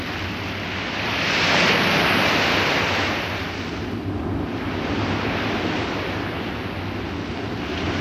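Rushing noise of surf breaking on a beach, with wind rumbling on the microphone. It swells loudest about one to three seconds in and again near the end.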